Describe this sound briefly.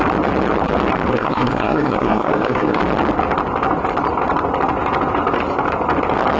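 Shelby Cobra's V8 engine running as the open roadster rolls slowly at low speed, heard from inside the car as a steady, loud engine note mixed with wind and road noise.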